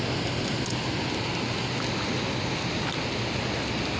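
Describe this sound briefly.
Steady rushing noise of fast, turbulent tailwater below a hydroelectric dam running its generators.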